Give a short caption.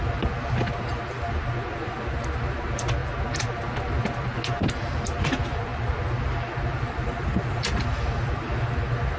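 Knife cutting through a slab of chocolate-topped fudge on a plastic cutting board: scattered clicks and taps of the blade against the board.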